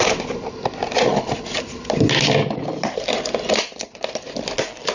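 Scissors cutting into the cardboard backing card of a blister-packed action figure, with the plastic bubble crinkling and tearing as the package is worked open: irregular snips and crackles, with a longer rustle about two seconds in.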